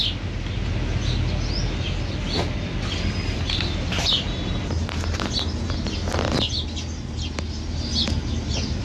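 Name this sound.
birds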